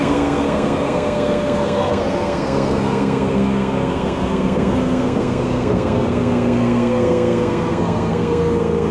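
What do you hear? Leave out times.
MT54 traction motors of a 185 series electric train heard from inside the motor car, their whine falling steadily in pitch as the train slows, over wheel-on-rail running noise with occasional rail-joint clicks.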